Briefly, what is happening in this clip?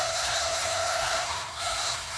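Cordless electric screwdriver driving small screws into a laptop's plastic chassis.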